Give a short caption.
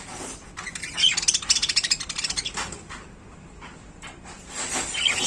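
A flock of budgerigars chirping and chattering, with two louder stretches of fast, dense chatter.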